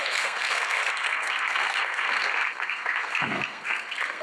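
Audience applauding: dense clapping for the first three seconds or so, thinning out to scattered claps near the end.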